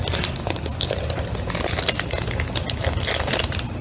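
Small clear plastic bag crinkling as it is handled in the fingers, in scattered crackles with a denser bunch about three seconds in.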